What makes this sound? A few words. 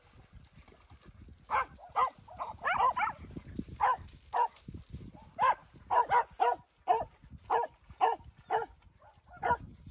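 dog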